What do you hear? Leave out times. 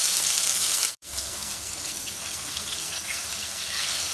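Flour-coated chicken pieces deep-frying in hot oil in an aluminium pot.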